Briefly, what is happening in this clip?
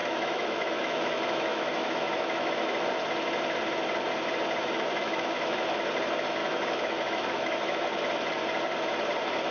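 Home-movie film projector running steadily, its motor and mechanism making an even mechanical whir.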